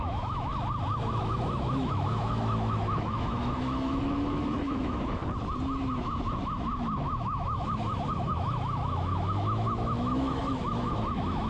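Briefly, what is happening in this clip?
Police motorcycle siren sounding a fast warble throughout, over the motorcycle's engine revving up and down as it accelerates and slows, with steady wind noise.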